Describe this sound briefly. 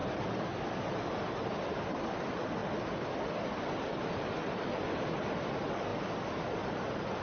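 Creek water rushing over rocks, a steady unbroken wash.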